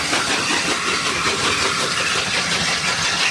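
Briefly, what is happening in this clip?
LNER A1 Pacific No. 60163 Tornado, a three-cylinder steam locomotive, passing close by with a steady hiss of steam escaping at its cylinders.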